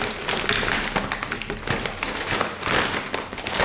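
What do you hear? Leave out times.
Crinkling foil snack bag of Takis rolled tortilla chips being handled and tipped out, the chips spilling onto a wooden cutting board.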